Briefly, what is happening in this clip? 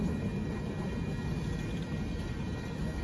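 Union Pacific coal train's cars rolling past close by: a steady rumble and clatter of steel wheels on the rails, with a thin high tone held throughout.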